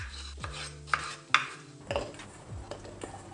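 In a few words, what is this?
knife chopping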